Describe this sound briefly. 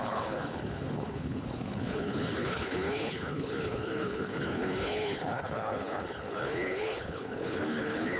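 Dirt bike engines revving up and down repeatedly under load as the bikes climb a steep, rough hill trail.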